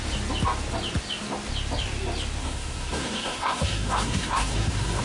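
Chickens clucking in short bursts, most about three and a half to four and a half seconds in, with small high chirps scattered through, over a steady low rumble; a few sharp clicks near the end.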